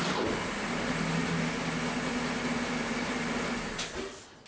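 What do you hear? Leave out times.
Pickup truck's engine idling.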